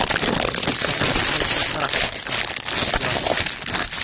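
Metallic foil wrapper of a chocolate Easter egg crinkling and crackling as it is pulled open by hand, a dense run of crackles.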